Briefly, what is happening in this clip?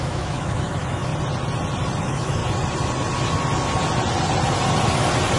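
Diesel engines of a convoy of heavy semi-tractors hauling an oversized load, a low steady drone with road noise that grows gradually louder as the trucks draw near.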